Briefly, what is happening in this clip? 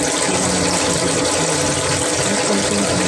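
Cashew nuts frying in hot oil in a wok, a steady sizzle.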